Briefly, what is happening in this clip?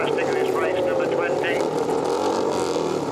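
Several 1000cc racing sidecar outfits' engines running and revving hard together, their pitches rising and falling.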